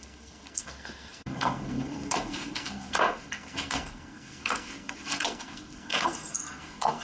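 Footsteps coming down a wooden staircase, a sharp step every half second or so, after a short stretch of quiet room tone.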